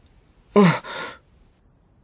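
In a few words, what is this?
voice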